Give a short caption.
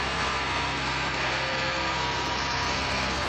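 Engines of a procession of farm tractors (an International Harvester, John Deeres and an older Farmall) running at low speed as they drive past one after another.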